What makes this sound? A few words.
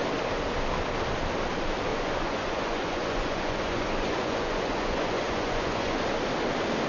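ocean waves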